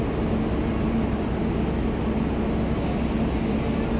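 Steady mechanical hum of a parked coach bus left running, with a faint constant low tone.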